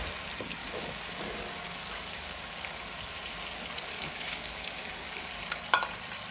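Meat in a pepper-and-tomato sauce sizzling steadily in an aluminium pot over a gas burner, with a utensil stirring and clicking against the pot at the start and a sharp click about five and a half seconds in.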